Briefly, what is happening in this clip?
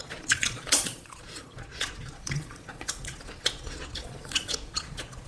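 Close-miked wet chewing and mouth sounds of people eating fufu with banga soup by hand: a steady run of irregular lip smacks, clicks and squelches.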